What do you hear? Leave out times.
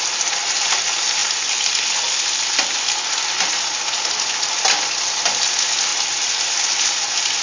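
Asparagus sizzling steadily in a very hot pan while the added water cooks off, stirred with a plastic spatula. A few sharp knocks of the spatula against the pan stand out.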